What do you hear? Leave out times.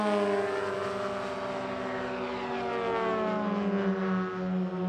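Several radio-controlled model aircraft flying past together, their engines running as a chord of steady tones.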